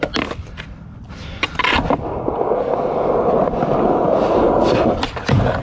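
Skateboard on concrete: sharp clacks of the board popping and landing in the first two seconds, then the wheels rolling steadily. Another set of clacks near the end as a frontside 360 flip is popped and landed.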